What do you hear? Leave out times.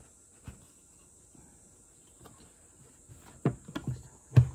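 Knocks and clunks of an aluminium bread-machine pan being handled and its bottom shaft worked to free a stuck loaf.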